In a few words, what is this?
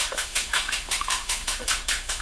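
whisk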